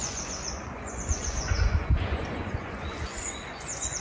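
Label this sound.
songbird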